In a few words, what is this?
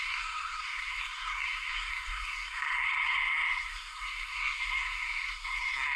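frogs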